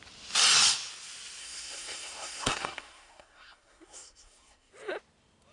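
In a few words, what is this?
firework rocket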